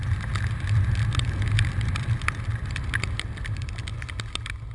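Wind rumbling over a GoPro camera as the skier wearing it rides downhill, with many irregular sharp clicks and scrapes from skis on snow.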